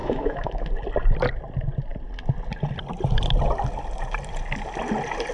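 Muffled underwater sound picked up by a submerged action camera: a steady low rumble of water with scattered crackles and bubble pops from snorkelers nearby, one louder about a second in.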